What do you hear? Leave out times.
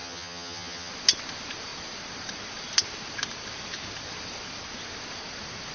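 A few sharp, light metal clicks.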